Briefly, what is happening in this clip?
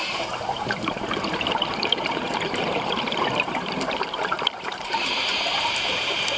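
Scuba divers' regulator bubbles heard underwater.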